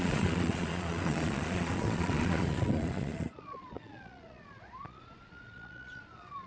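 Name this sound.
level crossing siren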